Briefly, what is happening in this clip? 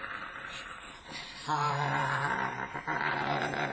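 Biting into and chewing the crispy batter crust of a deep-fried wooden log: faint crunching and tearing.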